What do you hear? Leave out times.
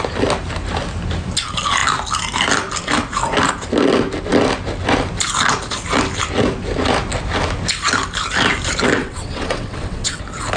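Close-miked biting and chewing of hard clear ice, with dense, irregular crunches and cracks as the chunks break between the teeth.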